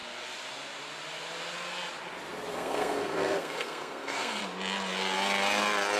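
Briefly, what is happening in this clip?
Tuned car engines pulling away and revving.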